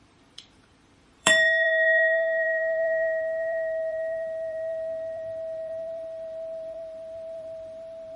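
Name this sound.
singing bowl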